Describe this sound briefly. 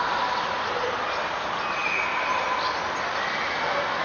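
Steady outdoor background noise with a few faint, scattered bird chirps.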